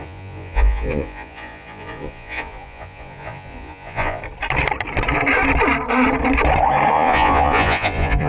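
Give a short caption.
Muffled underwater sound inside a GoPro housing on a fishing line: a low, wavering hum with scattered sharp clicks and knocks.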